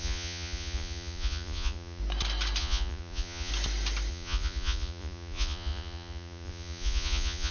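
Computer keyboard typing in three short bursts of keystrokes over a steady low electrical hum.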